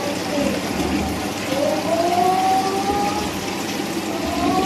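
Steady rush and splash of aquarium water, typical of a filter's return flow falling into the tank. A few faint, slowly rising tones sound over it.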